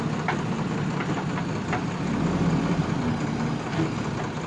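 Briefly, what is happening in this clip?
JCB 3DX backhoe loader's diesel engine running and revving up and down in several swells as the machine works.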